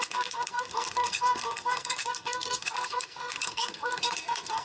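Close-up eating sounds from a person eating soup with a spoon: quick wet clicks, smacks and slurps of the mouth. Behind them, a short pitched chirping call repeats rapidly and evenly, several times a second.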